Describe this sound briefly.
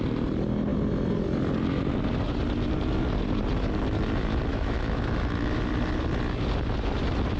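Motorcycle engine running at speed under heavy wind noise on a helmet-mounted microphone.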